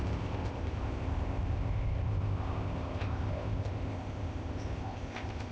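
Scania L94UB bus engine and ZF automatic gearbox running under way, heard from inside the saloon: the low engine rumble swells through the middle and drops back about four seconds in, with a couple of light clicks.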